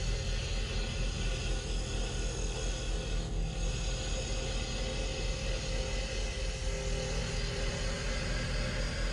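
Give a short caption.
JET mini wood lathe spinning a spindle blank at about 2,500 RPM while a hand-held turning tool takes a light finishing cut: a steady hiss of wood being shaved over the lathe motor's hum.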